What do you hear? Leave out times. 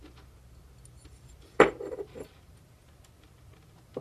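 Small metal parts being handled: a thin steel wire cable and its metal ferrule and aluminium bracket clicking and ticking.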